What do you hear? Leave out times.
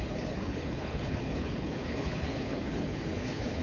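Union Pacific intermodal freight train's double-stack container cars rolling past, wheels running on the rails with a steady low noise that keeps on without a break.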